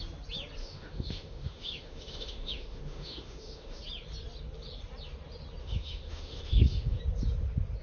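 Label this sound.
wind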